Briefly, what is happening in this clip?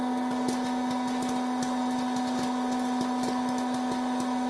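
Hot-air popcorn machine running: its fan and heater motor give a steady hum while popcorn kernels pop irregularly, many small sharp pops spread through the whole time.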